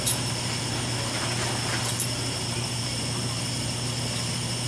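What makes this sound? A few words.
room hum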